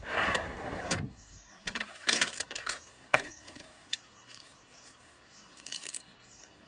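A wooden drawer in a pickup-bed storage box slides open with a scraping rumble for about a second and a half. Then come scattered knocks and clicks of a fly reel and other gear being handled and set down.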